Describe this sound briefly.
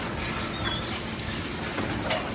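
Automatic cream sandwich biscuit machine running.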